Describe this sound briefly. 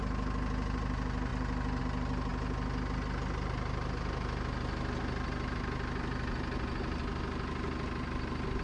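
Four-wheel-drive ute's engine idling steadily while the vehicle reverses slowly, backing a boat trailer into the water.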